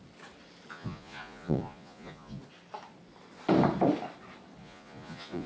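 A whippet and a saluki puppy play-fighting on a quilt over a wooden floor: scattered thumps and scuffles of paws and bodies. The loudest thump comes about three and a half seconds in, as they leap.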